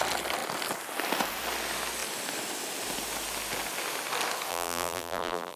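Shelled corn kernels poured from a plastic feed bag onto dry leaf litter, a steady dense hiss of falling grain for about four seconds. Before it comes the crinkle of the bag's plastic being cut open and tipped.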